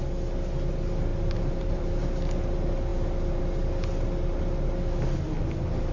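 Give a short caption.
Bus engine idling with a steady hum, heard from inside the bus.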